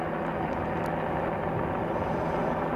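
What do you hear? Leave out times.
Helicopter flying close by.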